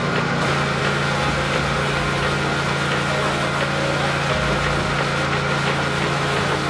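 Gas-engine pressure washer running steadily, its water jet hissing as it sprays dust off a car's paint and wheels.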